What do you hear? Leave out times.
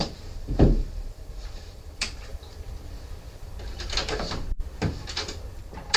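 A door and wardrobe doors being handled: scattered clicks and knocks.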